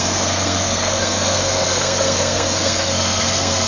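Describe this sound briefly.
Al-Ghazi Dabang 85 tractor running under steady load to drive a chickpea thresher, with the thresher's drum and blower turning: a continuous, even machine drone with a low hum.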